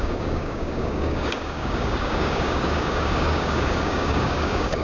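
Steady road noise of a motorcycle riding through a road tunnel: a deep rumble of engine, wind and tyres with traffic noise, and two faint ticks, one about one and a half seconds in and one near the end.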